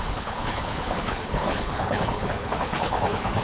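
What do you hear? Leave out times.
Wheels of an Indian Railways sleeper-class coach rolling over the track, heard from the coach side. The running noise is steady and clickety-clack.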